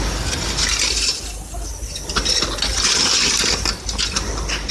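Blade of a hand-pushed bicycle plough scraping and crunching through loose soil and weeds between crop rows, in uneven spells as it is pushed along.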